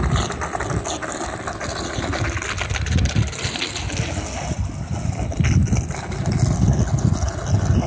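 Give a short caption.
Wind buffeting the microphone in gusts, a low rumble that rises and falls.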